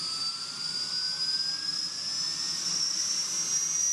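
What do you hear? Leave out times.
Bell UH-1 Huey's Lycoming T53 turboshaft engine spooling up during start: a high turbine whine climbing smoothly and steadily in pitch and growing louder, over a low rumble, as the main rotor begins to turn.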